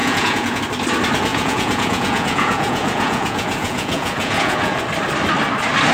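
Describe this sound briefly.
Tractor diesel engines running hard under load, a loud, steady, evenly pulsing engine sound, as they tow a loaded truck by chain.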